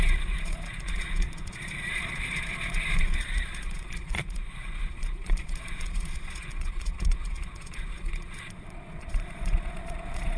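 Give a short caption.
Downhill mountain bike riding fast down a dirt forest trail: tyres rumbling over the ground and the bike rattling, under heavy wind buffeting on the microphone.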